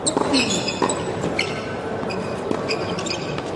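Tennis rally on a hard court: several sharp racquet-on-ball hits, a few tenths of a second to about a second and a half apart, with sneaker squeaks on the court surface between them.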